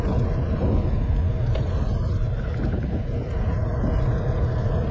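Steady low wind rumble buffeting the microphone of a camera on a moving road bike, with road noise underneath.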